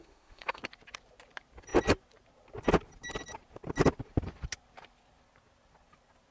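Cordless drill-driver whirring briefly as it drives a screw into an amplifier's sheet-metal bottom cover, among several sharp metal clanks and knocks from the panel being handled.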